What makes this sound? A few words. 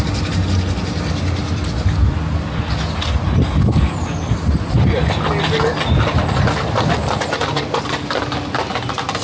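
ambient noise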